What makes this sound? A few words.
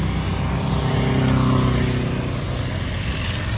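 motorcycle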